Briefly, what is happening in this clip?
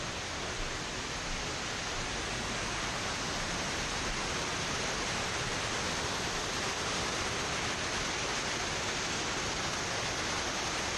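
Small river waterfall spilling over a ledge.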